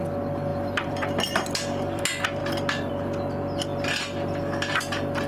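Metal clamping fixture of a chainsaw pipe-cutting rig being handled and fitted onto a large plastic pipe: irregular metallic clinks and taps, over a steady hum.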